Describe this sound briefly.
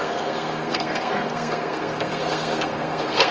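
Wrench tightening the castle nut on a steering centerlink joint: scattered metallic clicks and scrapes of the tool on the nut, over a steady low hum.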